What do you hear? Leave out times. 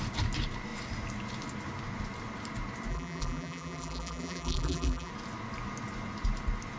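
Kitchen knife working through the meat and bones of a large soft-shelled turtle on a cutting board: scattered light knocks and scrapes.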